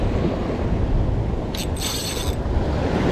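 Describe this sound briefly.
Small surf breaking and washing up a sandy beach, the rush swelling and easing as each wave comes in, with wind on the microphone. A few short sharp clicks stand out now and then.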